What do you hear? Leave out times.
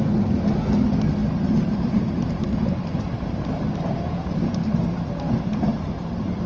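Passenger train coaches rolling past close by.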